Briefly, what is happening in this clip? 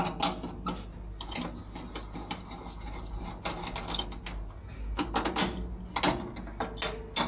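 An engine running with a steady low hum, with repeated mechanical clicks and clattering over it.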